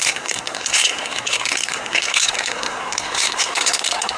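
Plastic parts of a Transformers Deluxe-class Ratchet figure being handled during transformation: a quick, irregular run of small clicks and rattles as panels and joints are moved and fitted.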